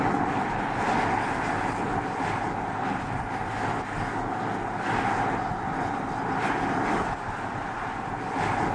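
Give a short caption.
BMW 440i coupe's turbocharged inline-six and tyres at road speed.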